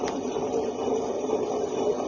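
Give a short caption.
Lakshmi table-top wet grinder running empty.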